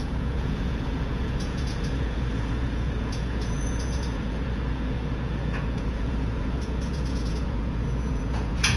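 Steady running rumble inside a Shonan Monorail suspended monorail car moving slowly along a station platform, with a few faint clicks and one sharper clack near the end. A steady tone begins just before the end.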